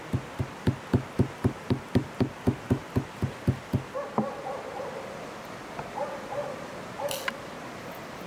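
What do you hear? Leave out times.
Stone pestle pounding coarse salt in a stone mortar.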